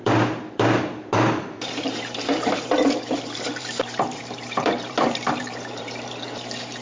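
Small hammer tapping a steel pinion gear onto an electric motor's shaft, three sharp blows about half a second apart, driving it on as a press fit. Just before two seconds in these give way to a parts washer: solvent running from its nozzle over a steady low hum, with a brush scrubbing a gearbox housing.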